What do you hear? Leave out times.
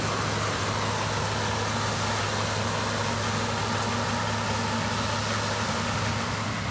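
New Holland CX8070 combine harvester running under load while harvesting rice: a steady engine and threshing-machinery drone with hiss.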